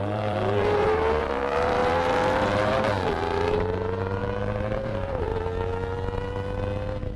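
Kawasaki Ninja ZX-25R's 250 cc inline-four revving high under hard acceleration, a high-pitched wail that climbs steadily in pitch. It drops abruptly at two upshifts, about three and five seconds in, then climbs again each time.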